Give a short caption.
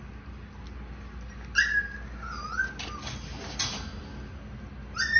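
Husky puppy whimpering.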